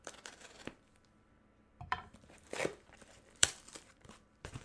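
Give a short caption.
Cardboard shipping box being cut and torn open by hand: intermittent ripping and crinkling of cardboard, tape and packing material. Among the rustles are a few sharp clicks.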